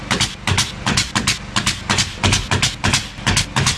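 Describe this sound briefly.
A steady motor hum.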